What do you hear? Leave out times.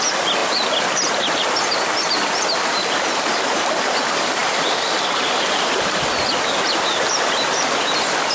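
Steady rushing and babbling of a river's current, unchanging throughout.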